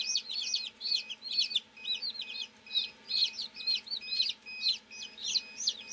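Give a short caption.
Newly hatched chicks peeping continuously, a fast run of short high chirps, over a steady low hum.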